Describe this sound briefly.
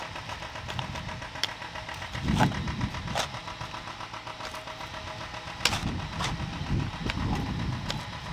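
Hand hoe chopping into stony soil in regular strokes.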